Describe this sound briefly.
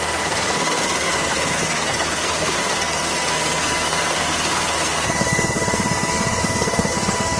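Jet turbine engines running on an aircraft carrier's flight deck: loud and steady, with high steady whining tones over the rush. The sound changes abruptly several times, dropping and returning at each edit between shots.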